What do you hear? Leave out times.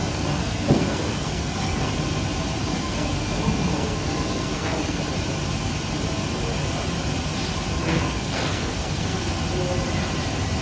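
A steady hiss of running process equipment, with a few light knocks and clicks of a plastic sample bottle and funnel being handled.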